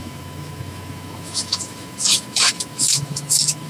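A trading card and its clear plastic holder being handled: several short, faint scrapes and rustles of card and plastic sliding in the fingers, starting about halfway through.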